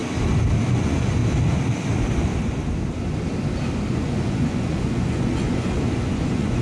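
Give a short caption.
Kintetsu electric commuter train arriving slowly over the station pointwork.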